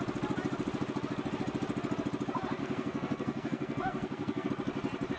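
Small boat engine running steadily at low speed, a rapid even putter of about ten beats a second.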